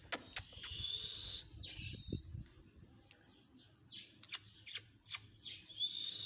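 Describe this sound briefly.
Rose-ringed parakeet calling: loud shrill screeches and whistles that glide in pitch, among many sharp clicks and chirps.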